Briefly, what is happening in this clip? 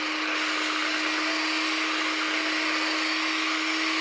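Electric hand mixer running steadily, its twin beaters whisking pancake batter in a plastic bowl.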